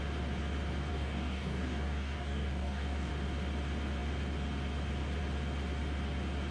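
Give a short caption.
Steady cockpit drone of a DynAero MCR01 ultralight in cruise flight: its engine and propeller, heard inside the cabin as a deep constant hum with faint steady whines and a haze of noise above it.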